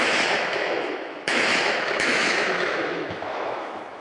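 Three gunshots from a shouldered long gun: the second about a second and a third after the first, the third under a second later, each trailing off slowly.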